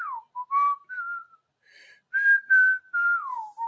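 A person whistling a tune: a run of clear single notes, some held level and two sliding down, one at the start and one about three seconds in.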